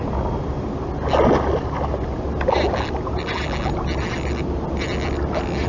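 Water splashing in the shallows as a small hooked fish is wound in on an ultralight spinning reel, with short spells of the reel's gear whirring as the handle is turned. The loudest splash comes about one and a half seconds in.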